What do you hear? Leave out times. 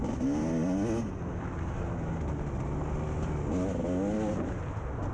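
Motocross bike engine heard up close from a camera on the bike, revving up again and again as the rider accelerates and shifts gear.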